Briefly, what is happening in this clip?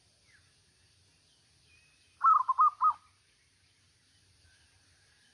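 Zebra dove (merbuk) cooing.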